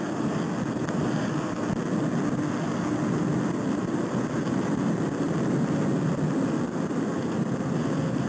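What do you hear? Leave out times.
Steady rushing noise of a bicycle rolling along a paved trail: wind buffeting the camera's microphone mixed with tyre rumble on the asphalt, with a faint steady hum underneath.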